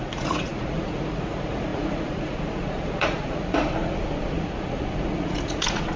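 Thick raw-mango drink (aam panna) being poured into a glass over ice cubes, with a few sharp clinks.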